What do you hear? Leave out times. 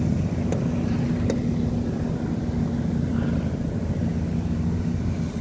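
Steady low engine drone, even in pitch, with scattered faint clicks over it.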